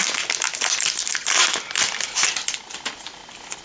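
Foil Pokémon booster-pack wrapper crinkling as it is torn open and pulled apart by hand: a dense run of crackles, loudest in the first couple of seconds, thinning out near the end.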